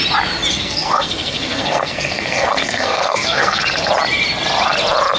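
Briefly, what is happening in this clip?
A breeding chorus of many frogs croaking at once, which the speaker takes for common frogs: short calls overlapping and repeating in quick succession, with faster rattling calls above them.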